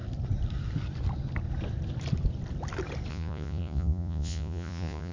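Wind rumbling on the microphone, with scattered light knocks and clicks.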